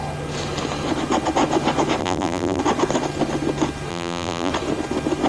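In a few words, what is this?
scratch ticket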